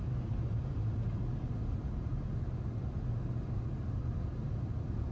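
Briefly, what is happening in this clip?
Car driving at a steady speed: a constant low rumble of engine and tyre noise on the road.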